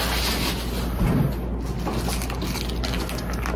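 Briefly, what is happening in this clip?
Handling noise at the table.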